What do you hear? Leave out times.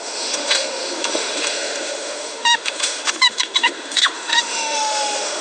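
A small T15 Torx screw being turned out of a turbocharger's bearing housing with a bit driver. A few faint clicks.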